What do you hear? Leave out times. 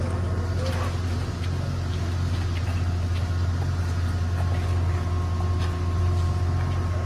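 A hearse's engine idling: a steady low hum that does not change.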